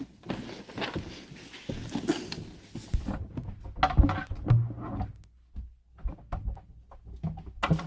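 Scattered knocks, taps and rustles of acoustic guitars being lifted off their stands and handled, with a few louder thumps about halfway through.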